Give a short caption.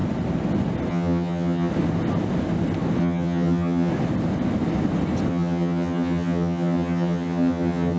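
Steady cabin drone of a Boeing 767-300ER airliner in flight: engine and airflow noise heard inside the cabin, deep and unchanging.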